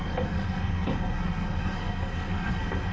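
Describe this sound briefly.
Hankyu 9300 series electric train running at speed, heard from inside the car.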